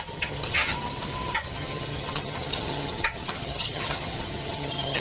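Chicken pakoras deep-frying in a wok of hot oil, sizzling steadily: the first fry for chilli chicken. A metal spatula scrapes and knocks against the wok several times as they are stirred.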